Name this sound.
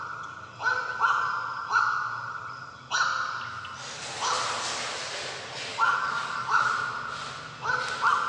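bird caller speaker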